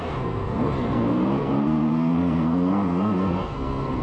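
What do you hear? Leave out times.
Yamaha YZ250FX's single-cylinder four-stroke engine revving hard under racing load. Its pitch climbs and drops again and again as the throttle is worked and the gears change. The sound is picked up close by a camera mounted on the bike's front fender.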